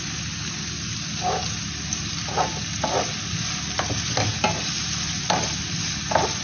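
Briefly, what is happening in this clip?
Sliced onions sizzling steadily in oil in a nonstick frying pan.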